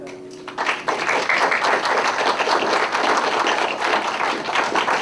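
The last notes of an acoustic guitar die away, and about a second in an audience breaks into steady applause.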